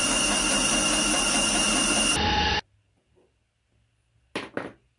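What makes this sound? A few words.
bandsaw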